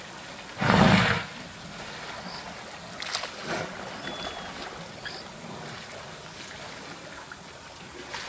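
African elephants drinking at the water's edge: water splashing and dribbling as their trunks dip and lift. One much louder, half-second rush of noise about a second in.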